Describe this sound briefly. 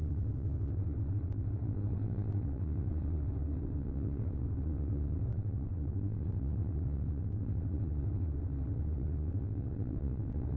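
Steady low drone of a Diamond DA42's twin engines and propellers in flight, heard inside the cockpit.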